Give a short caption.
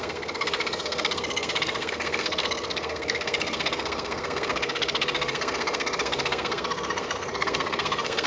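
Scroll saw running steadily, its fine reciprocating blade cutting jigsaw puzzle pieces out of a thin wooden panel.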